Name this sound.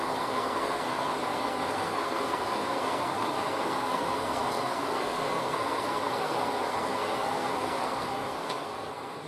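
diesel railcar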